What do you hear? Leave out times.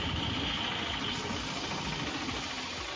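Vehicle engine idling and running slowly in a road traffic jam, with the noise of surrounding traffic.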